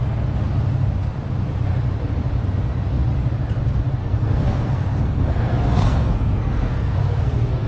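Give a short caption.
Street ambience carried by a steady low rumble.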